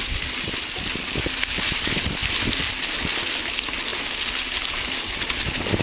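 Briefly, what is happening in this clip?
Mountain bike tyres rolling over dry fallen leaves on forest singletrack, a steady crackling rustle, with frequent irregular low knocks and thumps from the bike jolting over bumps and the hand-held camcorder being jostled.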